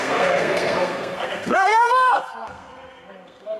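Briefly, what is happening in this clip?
A basketball being dribbled and bounced on a hardwood court amid players' shouts and crowd voices, echoing in a large sports hall.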